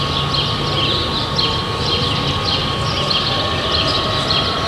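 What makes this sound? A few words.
tram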